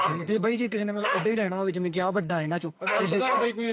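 Samoyed and husky dogs in a kennel barking and yipping, under a man's voice talking.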